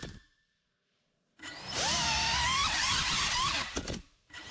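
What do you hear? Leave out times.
Small ducted FPV cinewhoop drone's brushless motors and propellers whining as the throttle changes.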